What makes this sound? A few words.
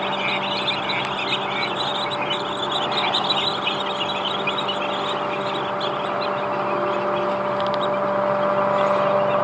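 mechanical hum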